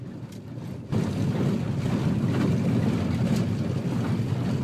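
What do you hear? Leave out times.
Vehicle driving, its engine and road rumble heard from inside the cabin.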